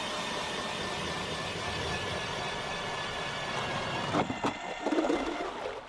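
Powered ice auger drilling through lake ice, its motor whining steadily as the spiral blade cuts. About two-thirds of the way through the sound changes with a few sharp knocks as the auger breaks through and slush water wells up into the hole, then it stops near the end.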